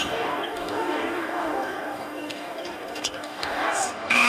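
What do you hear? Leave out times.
Live college basketball game sounds in an almost empty arena: a basketball being dribbled and players shouting on the court.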